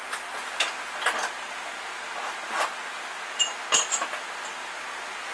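A few light knocks and clicks, some with a brief metallic ring, as tools and small metal parts are handled and set down, over a steady hiss of shop background noise.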